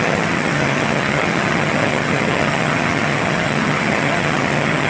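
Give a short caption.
Muddy floodwater rushing through a railway yard, a steady, even rush of water.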